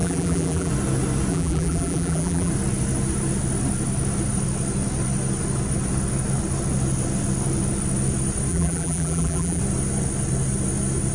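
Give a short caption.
Westland Wasp helicopter's Rolls-Royce Nimbus turboshaft engine and rotors heard from inside the cockpit in flight: a steady low drone with a steady high whine above it.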